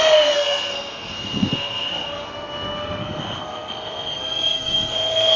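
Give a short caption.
Detrum 70mm electric ducted fan of a foam-board RC jet whining in flight.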